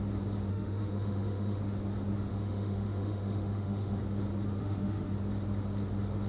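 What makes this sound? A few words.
hum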